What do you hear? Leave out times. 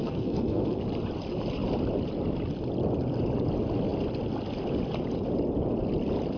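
Steady wind rumble on the microphone over water sloshing and splashing at the side of a boat, where a large redfish is being held in the water by hand.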